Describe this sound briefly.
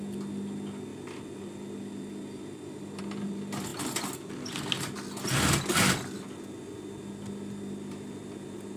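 Industrial sewing machine running steadily as it stitches a seam, with a few short rustling noises of fabric being handled.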